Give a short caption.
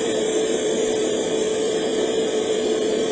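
Airbrush spraying primer with a steady hiss over a constant motor hum.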